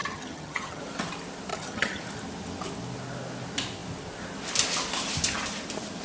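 Irregular light clicks and taps of a dog's claws and a plastic lattice ball on a hard kitchen floor as the dog noses and paws the ball about, with a sharper knock near the end.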